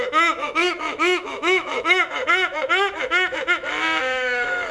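A woman's high, loud fit of laughter in rapid rhythmic "ha" syllables, about three a second, each rising and falling in pitch. About four seconds in, the laughing turns into one long drawn-out held note.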